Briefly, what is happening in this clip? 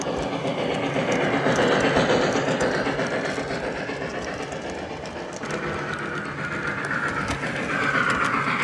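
Model trains running on the layout track: a steady rumble of wheels and motors on the rails.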